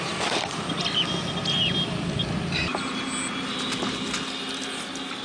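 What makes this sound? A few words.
road traffic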